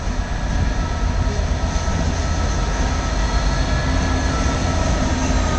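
Class 66 diesel-electric locomotives, with EMD two-stroke V12 engines, pulling away under load with a freight train and passing close by: a steady deep engine rumble with a high, steady whine over it.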